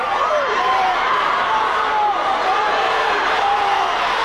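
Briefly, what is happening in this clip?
Football stadium crowd: many voices shouting and cheering at once, a steady mass of overlapping calls with no single speaker standing out.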